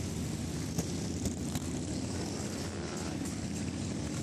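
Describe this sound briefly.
A long column of cruiser and touring motorcycles riding past at low speed, their engines making a continuous loud rumble, with a few short sharp cracks standing out from it.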